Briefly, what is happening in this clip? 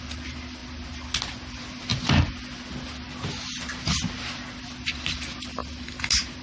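A few sharp clicks and taps from craft tools and ribbon being handled on a work table, over a faint steady hum.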